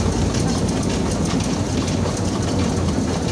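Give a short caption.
Rice threshing machine running steadily, with a continuous mechanical rattle and clatter.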